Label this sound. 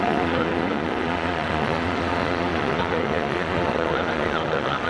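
jet engine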